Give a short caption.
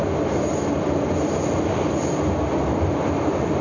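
An MTR M-Train running at speed through a tunnel, heard from inside the passenger car: a steady, loud rumble of wheels and motors.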